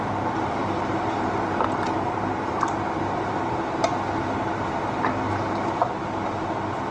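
A wooden spoon stirs a liquid tomato stew in an enamelled pot, with a handful of light knocks of the spoon against the pot. A steady mechanical hum runs underneath.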